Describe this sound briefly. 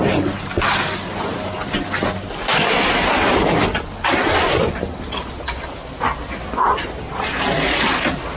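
Wet concrete sliding down a metal chute and being shoved and spread with a shovel and rakes: irregular scraping, with knocks of the tools against the chute and rebar. A faint steady low hum.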